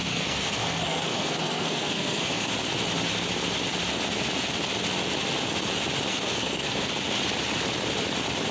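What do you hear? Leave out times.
Torrential rain pouring onto a flooded street, a loud, steady, dense hiss.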